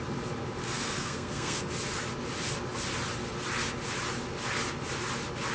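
A cloth wet with Windex being rubbed over the inside of a steel smoker lid in repeated wiping strokes.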